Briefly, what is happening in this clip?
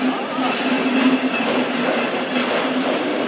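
Double-deck regional passenger train rolling slowly over station points, with a steady running noise and low hum. The wheels click irregularly over rail joints and switches, and there are a few brief high wheel squeals.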